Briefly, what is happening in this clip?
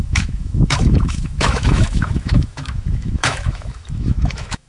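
A hand stirring broken ice in a galvanized metal bucket of water: water sloshing, with ice chunks knocking and clinking against the bucket again and again.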